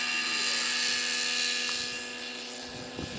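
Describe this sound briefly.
Align T-REX 600 Nitro Pro radio-controlled helicopter in flight: its nitro glow engine and spinning rotors make a steady, high-pitched whine that holds one pitch throughout.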